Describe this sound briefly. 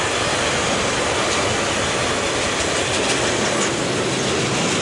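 Freight train of loaded fuel and gas tank wagons rolling past at speed.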